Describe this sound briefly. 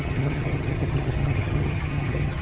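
Holden VS ute's 304 V8 engine running under load while driving, heard from inside the cabin, its pitch shifting a few times.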